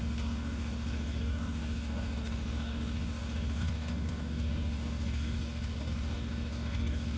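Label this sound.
van engine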